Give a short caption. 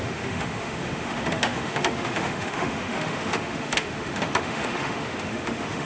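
Heavy thunderstorm rain pouring down, a steady hiss with sharp drops ticking on nearby surfaces.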